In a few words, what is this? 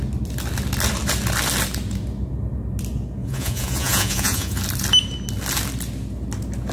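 barcode scanner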